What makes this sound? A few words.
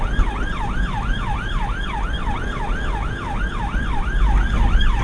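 police siren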